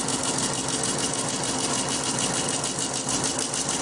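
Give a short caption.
Multi-head ShengMing sequin embroidery machine running, its needle heads stitching in a fast, even clatter that never lets up.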